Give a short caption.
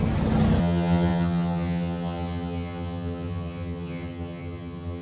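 A motor vehicle passing.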